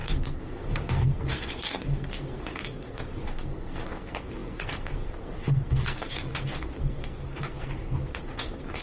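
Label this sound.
trading cards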